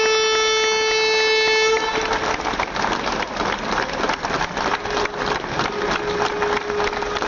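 A boat's horn gives one long steady blast that cuts off about one and a half seconds in, and a crowd breaks into applause.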